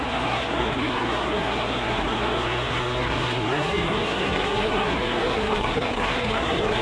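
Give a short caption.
Motorboat engine running at speed, with water rushing past the hull and wind buffeting the microphone.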